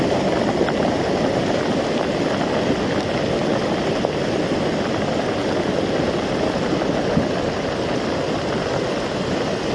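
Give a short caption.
Muddy floodwater rushing and churning in a steady, continuous wash, with water pouring over a bank.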